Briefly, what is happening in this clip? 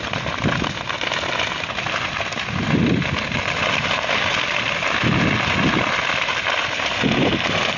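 Standing sugarcane crop burning.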